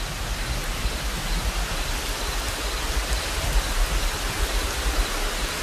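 Rain ambience: a steady hiss with a low rumble underneath, gradually swelling in level.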